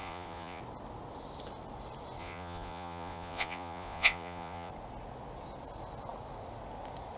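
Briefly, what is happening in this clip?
Handling noise on a body-worn camera: scattered sharp clicks and knocks over a steady low hum.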